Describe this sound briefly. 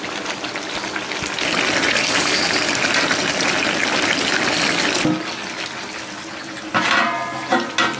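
A metal spatula scraping and stirring egg curry in a large metal kadai.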